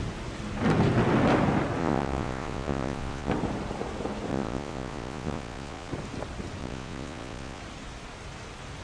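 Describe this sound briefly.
Rain falling steadily.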